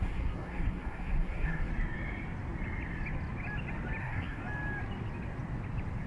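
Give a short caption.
Outdoor evening ambience.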